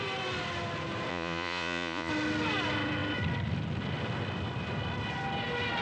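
Propeller aircraft flying past one after another, each engine note dropping in pitch as it goes by: three passes, about half a second in, around two and a half seconds in and near the end, over a steady rumble.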